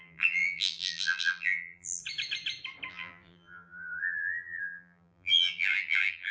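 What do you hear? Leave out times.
Chestnut-capped thrush (anis kembang) singing: varied whistled phrases and fast trills in several long bursts with short pauses between.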